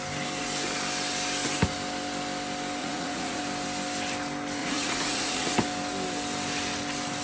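Kärcher K7 pressure washer running: a steady motor hum under the hiss of the water spray, with two sharp clicks.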